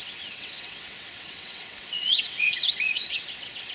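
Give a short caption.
Chorus of frogs and insects.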